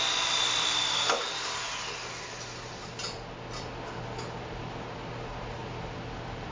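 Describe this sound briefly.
Cordless drill boring into the steel frame of a wheelchair base.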